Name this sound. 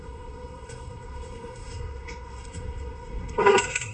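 car horn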